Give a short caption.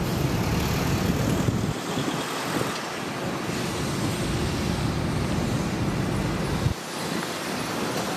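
Matador ME210LC-1 excavator's diesel engine and hydraulics running steadily as it digs soil out of a trench, with a few sharp knocks scattered through.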